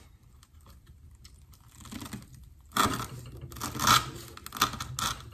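S30V pocketknife blade sawing through 3/4-inch manila rope on a wooden board: a series of back-and-forth cutting strokes through the rope fibres. The strokes are faint at first and come thicker and louder from about two and a half seconds in.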